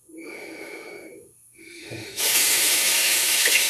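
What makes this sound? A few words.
water tap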